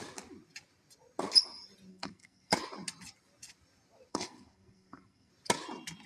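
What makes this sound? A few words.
tennis ball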